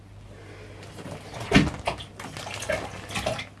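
Bath water splashing and sloshing as a child moves about in the bath: quiet at first, then irregular splashes from about one and a half seconds in, the sharpest one shortly after they begin.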